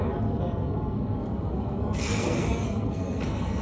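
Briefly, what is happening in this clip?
Juvenile grey whale's blow.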